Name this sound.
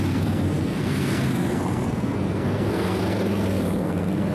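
motorcycles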